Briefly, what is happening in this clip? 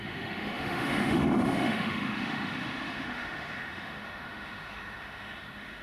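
A vehicle passing close by.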